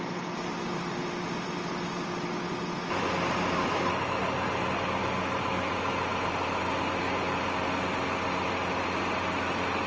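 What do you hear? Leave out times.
Fire truck's engine idling, a steady hum with a few steady tones.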